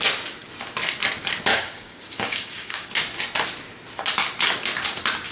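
Tarot cards being shuffled and handled: irregular crisp clicks, snaps and rustles of cardstock.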